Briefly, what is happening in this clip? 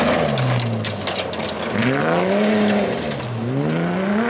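Rally car engines driven hard on a loose gravel stage, revs climbing and dropping through gear changes, with gravel spraying from the tyres.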